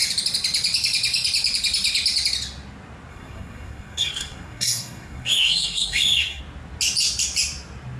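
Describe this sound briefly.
Peach-faced lovebirds chirping.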